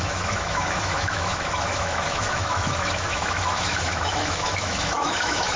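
Onion, curd and spice masala sizzling and bubbling in a steel kadai over a gas flame, stirred with a perforated steel spoon.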